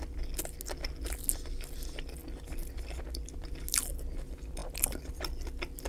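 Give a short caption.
Close-miked chewing of a mouthful of beef teriyaki sushi roll, with many small sharp, uneven mouth clicks.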